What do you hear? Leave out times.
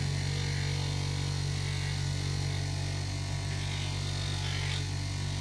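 Small bench grinder fitted with a stone-polishing pad.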